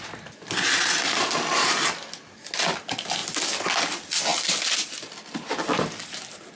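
Cardboard shipping boxes and plastic air-pillow packing rustling and scraping as boxes are handled and a small box's taped flaps are worked open: a longer rustle early, then a run of short scratchy crinkles.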